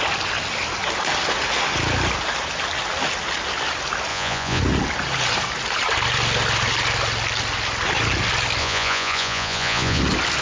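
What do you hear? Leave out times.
American bison wading through a shallow, rocky river.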